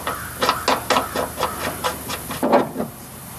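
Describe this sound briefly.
Wrench clicking and scraping on the brass service-valve caps and fittings of a mini-split outdoor unit.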